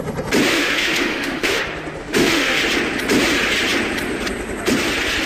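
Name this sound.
gunfire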